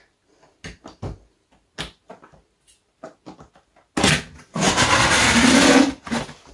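Fingers scratching and tapping at the tucked-in end flap of a cardboard box, then the flap is pulled open with a scraping rustle of cardboard lasting about a second and a half, about two thirds of the way in.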